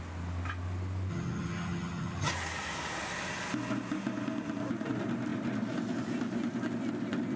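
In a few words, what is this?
confetti cannon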